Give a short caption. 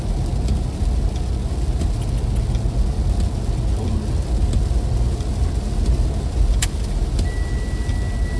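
Low, steady rumble of tyres and engine heard from inside a car cabin, driving on a wet road in rain with the wipers running.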